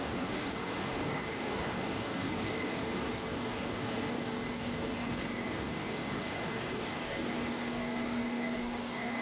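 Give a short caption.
Case IH 7250 Axial-Flow combine harvesting corn, its 11.1-litre FPT diesel engine and threshing machinery running steadily under load: a loud, even machine noise with a steady low drone and a high whine above it.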